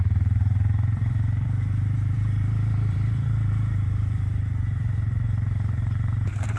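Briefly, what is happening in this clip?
Small petrol engine running steadily under load, driving the winch rope that hauls a heavy ton bag up the slope.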